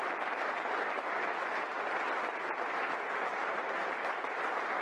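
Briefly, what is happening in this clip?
Sustained applause from a roomful of people clapping steadily, without a break.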